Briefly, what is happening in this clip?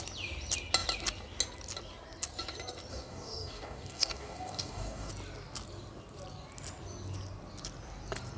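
Close-up eating sounds: chewing and lip smacks from a person eating rice and dal by hand, with fingers squelching and mixing rice on a steel plate and scattered small clicks.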